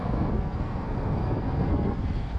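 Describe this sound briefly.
Wind buffeting the microphone, with small waves lapping at the sandy shoreline.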